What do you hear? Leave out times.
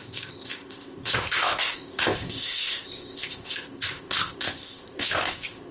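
A deck of tarot cards shuffled by hand, overhand style.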